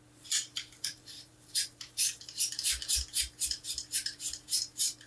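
A threaded metal filter cell being screwed by hand into the carousel of a Starlight Xpress 7-position filter wheel: a run of light, scratchy thread clicks, a few a second, with a low knock or two about halfway.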